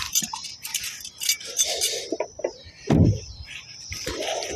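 Scuffing and handling noise as a person climbs out of a Chrysler 200C, then one heavy thump about three seconds in: the car door being shut.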